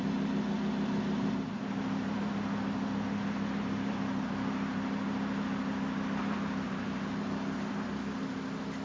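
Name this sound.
sports car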